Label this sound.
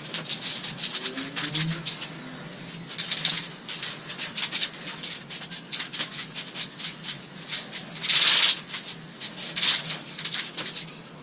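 spray can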